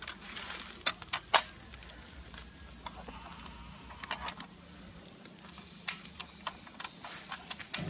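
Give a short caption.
Water sloshing and splashing in an aluminium cooking pot as it is rinsed by hand, among sharp clicks and knocks as a butane canister is fitted into a portable cassette gas stove.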